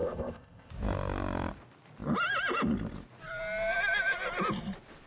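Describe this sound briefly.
Horse whinnying repeatedly.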